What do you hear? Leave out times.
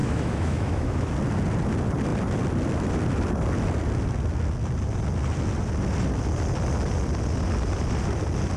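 Loud, steady wind rush buffeting the microphone of a rider on a Kawasaki Ninja 300 at highway speed, with the motorcycle running underneath.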